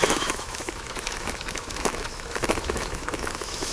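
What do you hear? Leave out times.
Gravel bike tyres crunching and crackling over a gravel canal towpath, with a steady low rumble of wind on the microphone.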